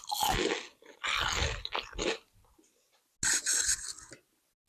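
Crunchy bites and chewing of a crisp fried pumpkin fritter close to the microphone, in three bouts of crunching, the first the loudest.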